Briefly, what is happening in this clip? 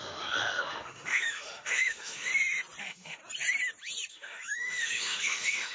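A troop of macaques calling: many short, high squeals that rise and fall, overlapping one another, over scuffling and scrambling noise.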